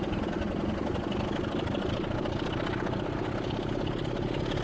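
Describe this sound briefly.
Steam locomotive running at speed, a fast even rhythm over a steady low hum.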